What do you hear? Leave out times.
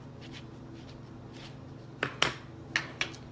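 Hands handling a homemade paper squishy and a pencil.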